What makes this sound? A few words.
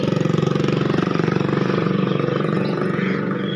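engine and birds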